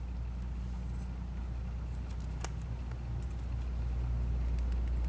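Steady low background hum, with a single sharp click about two and a half seconds in and a few fainter ticks from handling the motorcycle's TPS wiring plug.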